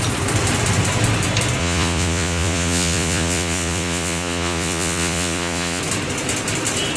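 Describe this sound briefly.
Steady low mechanical hum and hiss, with fine light clicks of a hand tool working the bolts of a motorcycle engine's crankcase.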